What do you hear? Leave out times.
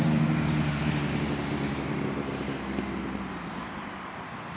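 A train passing.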